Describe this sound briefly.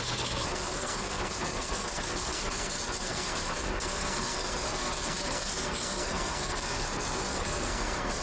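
Hand scrubbing pad rubbing the bare machined ways of a cast-iron milling machine column in rapid back-and-forth strokes.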